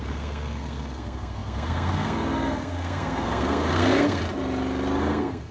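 Ultra4 rock-racing car's engine revving under load on a boulder climb: the pitch rises over about two seconds to its loudest peak about four seconds in, holds high briefly, then drops off.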